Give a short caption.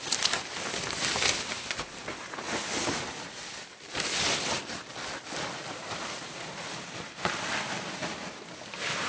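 Radiation suit foley: the suit's material rustling in a series of bursts, with a zipper being worked, as the suit is handled on or off the body.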